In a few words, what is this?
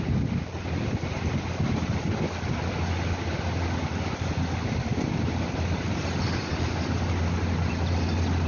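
wind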